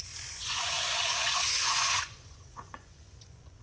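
A stream of liquid squeezed from a small red plastic bottle into a glass of water. It runs for about two seconds and stops suddenly, followed by a few light clicks.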